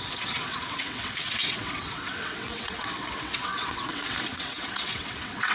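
Dry leaves crackling and rustling in short scattered bursts as macaques move over leaf-strewn ground, with a louder crackle near the end.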